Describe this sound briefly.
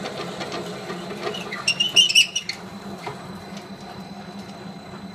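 Metal lathe running with a steady hum while a large twist drill, held in a tailstock chuck, cuts into a 1018 steel bar, scraping and grinding as the chips peel off.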